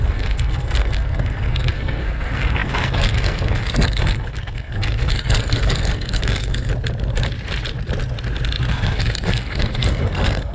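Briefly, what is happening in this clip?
Mountain bike riding fast down a dirt and rock trail, heard from a handlebar-mounted GoPro: a continuous rumble of tyres over dirt and stones with wind on the microphone and frequent knocks and rattles from the bike.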